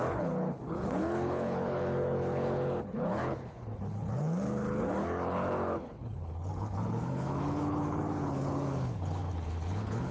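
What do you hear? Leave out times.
Formula offroad buggy engine revving hard, the pitch surging up and falling back again and again as the throttle is worked on a steep dirt climb.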